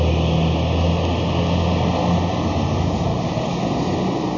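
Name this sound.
vehicle engine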